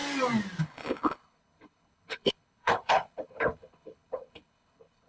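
Countertop blender motor spinning down and stopping about half a second in, its pitch falling as it slows. Around two and a half seconds in, a few sharp knocks and clatters as the blender jar and lid are handled, then a few faint taps.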